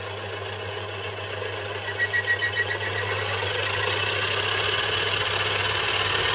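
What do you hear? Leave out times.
Small metal lathe running with a steady motor hum while a tool bores out the hole in a metal lever.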